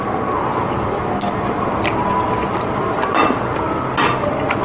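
Metal spoon clinking and scraping against a plate a few times, with two sharper clinks in the second half.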